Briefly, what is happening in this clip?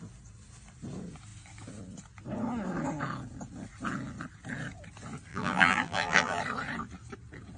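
Dalmatian puppies growling and crying out as they play-fight.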